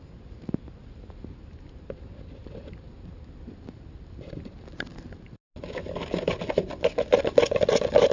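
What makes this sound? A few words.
stir stick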